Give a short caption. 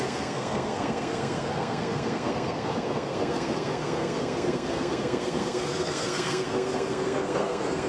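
JR East E653 series electric multiple unit pulling out of the station, its cars rolling past directly below with a steady, continuous wheel-on-rail running noise.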